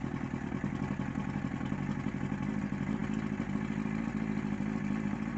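An engine running steadily at a constant speed, with a strong, even low hum.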